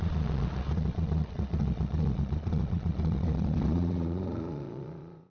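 Honda XRE300's single-cylinder engine idling with a steady, rapid low pulse, amid street traffic. The sound fades out near the end.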